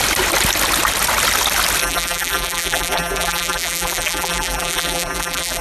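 Water trickling down a wet rock face and dripping, a steady rush with many small splashes of falling drops.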